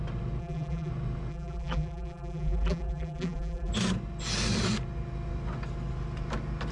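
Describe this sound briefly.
A steady low machine hum.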